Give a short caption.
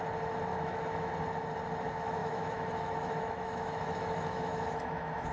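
Drill press running in its high speed range while a letter-I twist drill cuts into a metal workpiece; the sound is steady and even in pitch throughout.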